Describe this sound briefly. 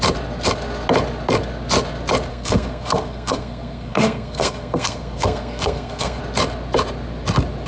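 Kitchen knife chopping onion on a wooden cutting board.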